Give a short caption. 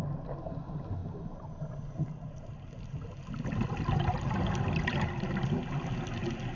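Underwater sound of a scuba diver: a steady low rumble of water moving over the camera.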